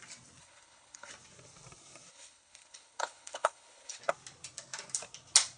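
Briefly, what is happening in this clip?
Scattered clicks and knocks from an underwater camera rig being taken apart by hand, its light, grips and housing set down one by one on a table.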